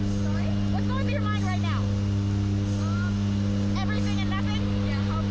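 Steady, loud drone of a skydiving jump plane's engine and propeller heard inside the cabin, a constant low hum with a few fixed tones. Voices talk over it throughout.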